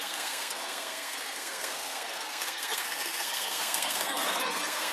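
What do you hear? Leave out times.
Lionel O-gauge GP-20 model diesel locomotive running on three-rail track.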